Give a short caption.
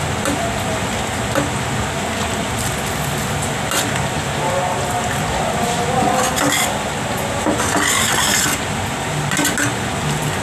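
Metal spatula clinking and scraping against a thick stainless steel frying pan while stirring a yellow spice broth.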